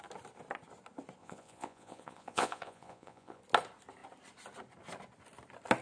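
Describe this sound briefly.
Clear plastic blister pack and its cardboard backing card being handled and pried apart by hand: irregular clicks, taps and crinkling of the plastic.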